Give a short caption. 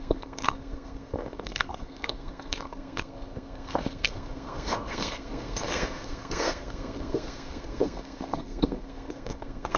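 Close-miked biting and chewing of a flaky scallion bread roll: many small, irregular crackling clicks and wet mouth sounds throughout. A faint steady hum runs underneath.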